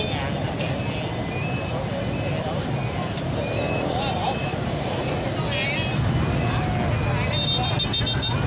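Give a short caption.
Street traffic of motorbike and truck engines running under crowd chatter.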